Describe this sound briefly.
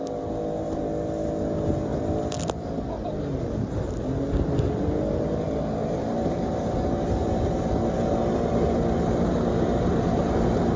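Sea-Doo personal watercraft engine running hard.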